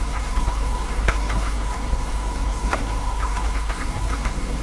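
Computer keyboard keys clicking as a search query is typed, in quick irregular runs of keystrokes, faint, over a faint steady tone.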